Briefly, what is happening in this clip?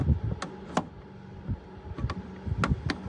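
Irregular clicks, taps and knocks of a screwdriver and wires being worked against the terminals and sheet-metal box of an RV electrical panel, over a steady low hum.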